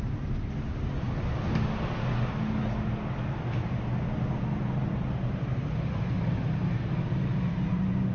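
Busy road traffic: motorbike and auto-rickshaw engines running past in a steady mix.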